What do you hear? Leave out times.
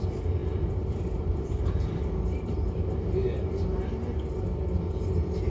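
Interior of a London double-decker bus's upper deck while the bus idles in traffic: a steady low engine rumble with a constant hum.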